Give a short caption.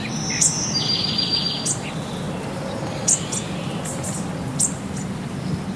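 Birds chirping.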